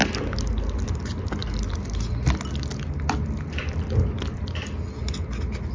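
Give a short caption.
A person eating.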